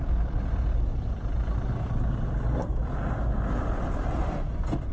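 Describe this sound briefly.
Loaded light truck's engine running under load as it crawls and lurches through deep mud ruts, a low steady rumble.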